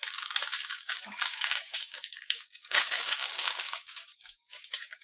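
Clear plastic wrapper of a pack of thin rice crackers crinkling in irregular bursts as it is handled.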